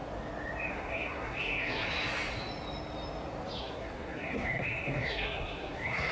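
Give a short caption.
Garden birds calling: many short chirps and whistles.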